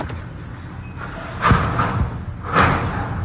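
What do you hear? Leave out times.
2003 Chevrolet Silverado 1500's 4.8-litre V8 running at idle, about 900 rpm.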